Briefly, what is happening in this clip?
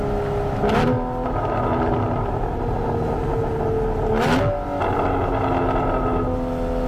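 2016 Porsche Cayman's 2.7-litre flat-six, through an aftermarket Soul Performance exhaust, revving hard under acceleration. The pitch climbs.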